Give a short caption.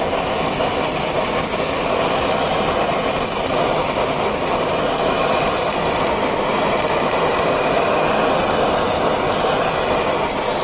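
Handheld butane blowtorch on a gas canister, its flame hissing steadily as it sears slabs of pork belly.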